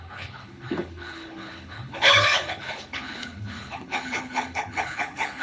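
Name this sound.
rooster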